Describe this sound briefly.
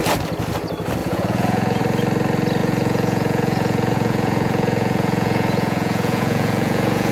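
Motorbike engine running under way, heard from the rider's seat.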